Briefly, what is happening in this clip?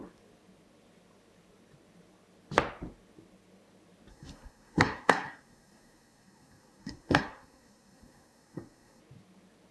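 Kitchen knife cutting through raw peeled yam and striking a plastic chopping board.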